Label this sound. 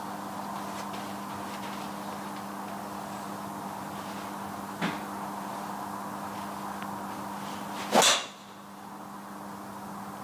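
golf driver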